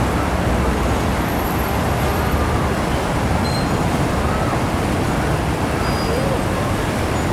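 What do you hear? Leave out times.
Steady hiss of road traffic from a busy multi-lane road.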